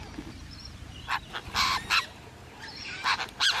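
Rainbow lorikeets giving short, high calls, about four of them after a quieter first second.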